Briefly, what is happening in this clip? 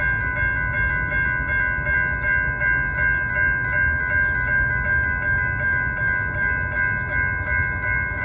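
Grade-crossing warning bell ringing steadily and rapidly.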